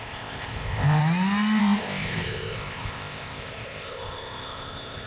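Two chainsaws cutting a log at once: a corded electric chainsaw running with a steady whine, while a petrol two-stroke chainsaw revs up to full throttle about half a second in and drops back about two seconds later. Both chains are blunt, and the owners reckon they need sharpening.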